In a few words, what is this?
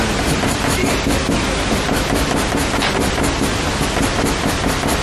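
coloured pencil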